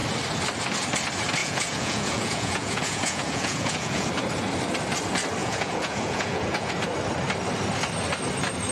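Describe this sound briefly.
Metre-gauge diesel-hauled train passing close by.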